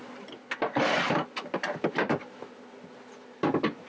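Handling noise as a plastic storage bin is slid and lifted off a wooden step: a scrape about a second in, then a series of short knocks and clicks, with a last cluster near the end. A faint steady hum runs underneath.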